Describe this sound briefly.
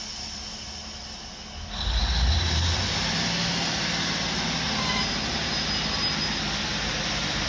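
Class 155 Super Sprinter diesel multiple unit departing.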